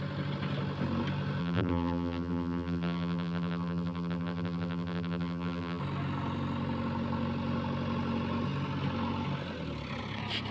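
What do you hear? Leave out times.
JCB 3DX backhoe loader's diesel engine running as the machine works.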